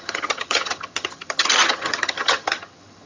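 Plastic treat pouch crinkling as it is handled and opened: a run of sharp crackles, loudest about one and a half seconds in, stopping shortly before the end.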